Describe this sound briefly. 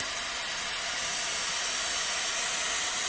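Small gas jet torch burning with a steady hiss, its blue flame blasting against an aluminium drink can.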